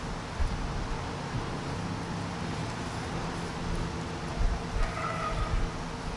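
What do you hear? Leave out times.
Breaths blown into a pine-needle tinder bundle around a glowing char-cloth ember to coax it into flame, heard as irregular soft puffs over a steady low hum.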